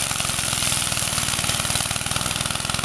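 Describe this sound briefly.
KAAZ LZ600 walk-behind weed mower's engine running steadily as it cuts through tall grass and weeds.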